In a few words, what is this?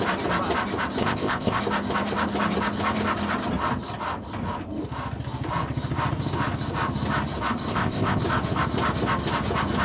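diesel engine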